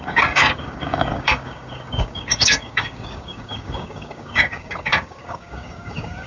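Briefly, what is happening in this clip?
Nuts and bolts on a metal satellite dish mount being tightened, making irregular metallic clicks and knocks. This locks the dish's aim after the signal has been peaked.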